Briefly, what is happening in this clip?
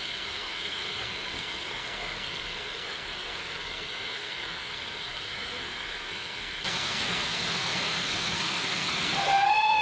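Steam locomotive with a steady hiss of escaping steam, which grows louder.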